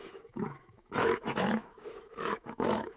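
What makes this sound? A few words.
big cat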